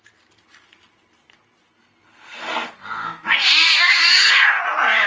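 Domestic cat yowling in anger: a rising growl leads into a loud caterwaul with a wavering pitch, held for about two seconds before it cuts off suddenly near the end.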